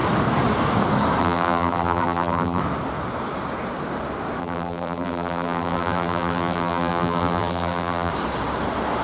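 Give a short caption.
Road traffic on a wet road: the tyre hiss of several cars swells and fades as each one passes in turn.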